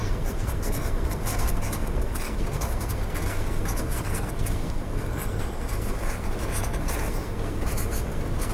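A pen writing on paper: faint, irregular scratching strokes as words are written out by hand.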